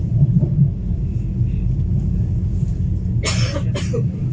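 Steady low rumble of an ESh1 Aeroexpress electric train running, heard from inside the passenger car, with two short sharp noises about three and a half seconds in.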